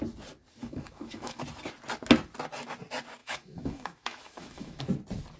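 Utility knife blade slitting open a paper mailer envelope: irregular scratchy scraping and paper rustling. A sharp click comes about two seconds in.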